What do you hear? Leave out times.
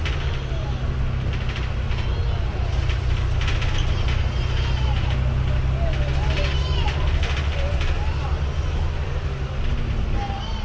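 Double-decker bus engine droning steadily, heard from inside the upper deck.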